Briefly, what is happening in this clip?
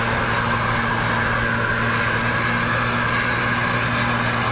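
Road vehicle engines running at a steady, unchanging pitch as a tour coach climbs a steep hill road under load.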